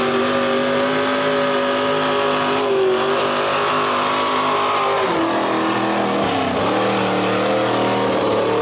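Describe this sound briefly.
Mud trucks' engines revving hard as they power through a flooded bog, the pitch swinging up and down over and over.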